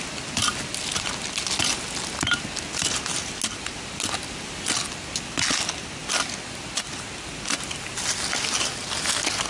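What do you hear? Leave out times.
A small hand pick chopping into dry, stony soil.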